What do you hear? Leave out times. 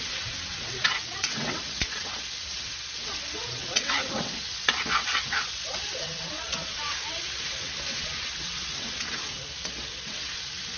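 Cubed beef skin and aromatics frying in a steel wok with a steady sizzle, while a metal spatula scrapes and clinks against the pan at irregular moments, in small clusters.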